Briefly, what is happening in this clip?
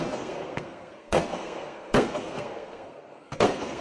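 A 49-shot, 0.8-inch fireworks cake firing its shells in sequence.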